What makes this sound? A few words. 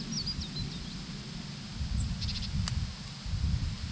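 songbird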